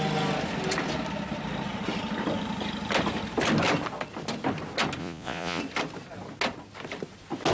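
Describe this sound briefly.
A motor vehicle drives up, its engine note rising and falling.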